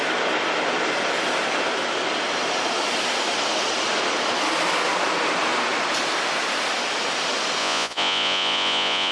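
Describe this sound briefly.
BDG-150 rail-powered transfer cart running along its rail track, a loud steady mechanical noise.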